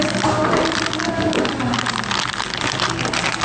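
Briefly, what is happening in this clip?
Crinkling and rustling of plastic and tissue being handled at a table, with many small scattered clicks and taps.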